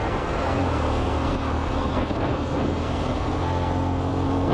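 Motorcycle engine running at a steady pitch, stepping up slightly near the end.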